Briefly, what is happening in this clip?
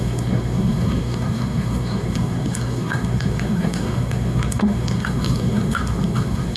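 Small dachshund eating soft rehydrated dog food and blueberries from a plastic slow-feeder bowl: quiet, irregular chewing with scattered sharp clicks, a few of them louder, over a faint steady hum.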